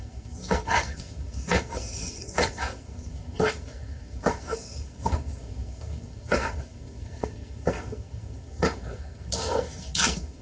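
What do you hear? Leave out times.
Kitchen knife cutting cooked chicken breast into small pieces on a plastic cutting mat.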